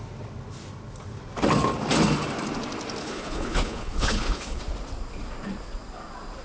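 Stockholm metro train's sliding doors closing, with a loud knock a little under one and a half seconds in and further clunks a couple of seconds later, over the low rumble of the train.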